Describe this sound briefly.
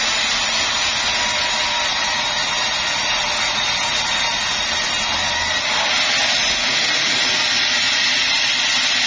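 Vertical band sawmill running steadily and sawing keruing timber: a continuous machine noise with a faint blade whine that dips in pitch a few times.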